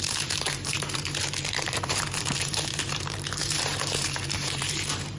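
Cellophane shrink-wrap being torn and peeled off a small cardboard cosmetics box by hand, crinkling continuously and stopping near the end.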